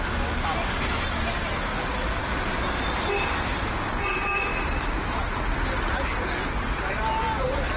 Yuyuan Road, Shanghai - walking in the Street
walking in the Street, Binaural recording, Zoom H6+ Soundman OKM II